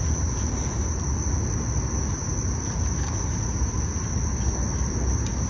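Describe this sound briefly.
Steady high-pitched drone of insects calling from the lakeshore vegetation, over a low background rumble.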